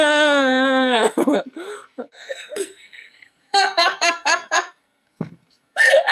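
Two women laughing hard: a long, drawn-out, slightly falling vocal note for about the first second, then broken giggles, and a quick run of sharp 'ha-ha-ha' laughs about four seconds in. The sound cuts off abruptly near the end.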